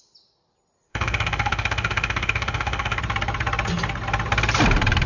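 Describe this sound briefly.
Tractor engine running loud and steady with a fast, even chug.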